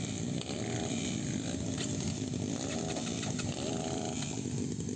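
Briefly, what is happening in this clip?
Several trail motorbike engines running together as they warm up, a loud steady engine noise with short rises and falls in pitch now and then.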